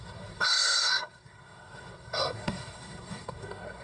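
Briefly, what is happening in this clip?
Kitten mewing.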